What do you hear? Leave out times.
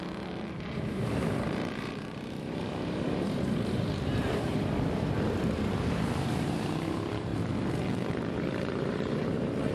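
A procession of large cruiser and chopper motorcycles riding past one after another, their engines rumbling in a continuous overlapping drone, with pitches climbing as riders pull away.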